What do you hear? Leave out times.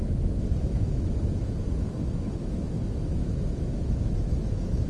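Steady low rumble of wind buffeting the microphone.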